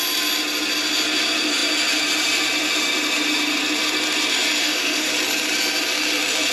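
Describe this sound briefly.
Bandsaw running steadily, its blade cutting through soft plastic sheet as the work is fed along a pattern.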